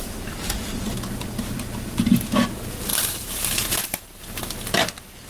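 A pot lid being lifted off a pot of simmering rice and handled: a few sharp clinks and knocks, the loudest about three, three and a half and four and a half seconds in.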